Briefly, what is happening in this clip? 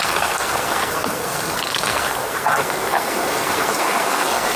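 Soft, steady lapping of calm lake water at the shore, with faint scattered ticks and small splashes as a packraft canoe is paddled in.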